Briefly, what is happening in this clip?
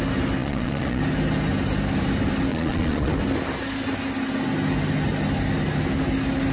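Fishing trawler's engine running with a steady, even drone.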